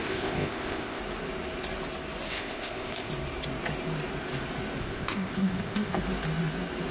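A steady low hum with a few scattered light clicks and ticks, like small parts being handled.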